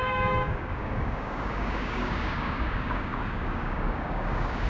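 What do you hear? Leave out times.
A car driving on city streets: steady engine and road rumble.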